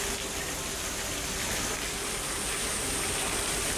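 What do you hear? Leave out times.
Steady rushing and splashing of water in a polar bear pool as the bears move through it, with a steady hum under it.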